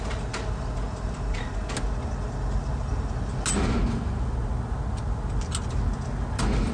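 Car idling, heard from inside the cabin: a steady low rumble, broken by two sharp thumps, one about three and a half seconds in and one about six and a half seconds in.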